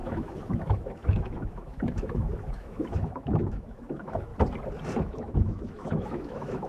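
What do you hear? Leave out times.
Small waves lapping and slapping at the waterline beside a stationary rigid inflatable boat, heard from a microphone right at the water surface: irregular splashes and low thumps, with wind buffeting the microphone. No engine is running.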